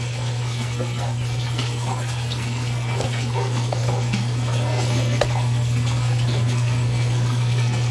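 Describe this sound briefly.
Aquarium water system running: a steady low hum with water trickling and splashing into the tank.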